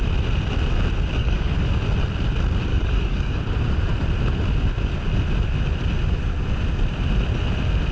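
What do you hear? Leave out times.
Kawasaki Ninja 500R parallel-twin motorcycle riding at steady road speed: wind rushing over the helmet-mounted camera's microphone, mixed with the steady drone of engine and road.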